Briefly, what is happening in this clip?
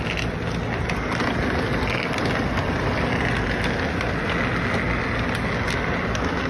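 Electric model train running around its track: a steady rumble of wheels on rail over the locomotive's motor hum, with scattered small clicks.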